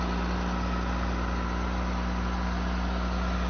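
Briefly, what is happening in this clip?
Cat C7 inline-six diesel engine of a Ford F750 truck idling steadily.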